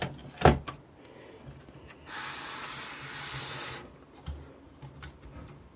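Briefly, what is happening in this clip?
Clicks and knocks of plastic and metal parts as a cassette deck's tape mechanism is wiggled by hand to free it from the chassis.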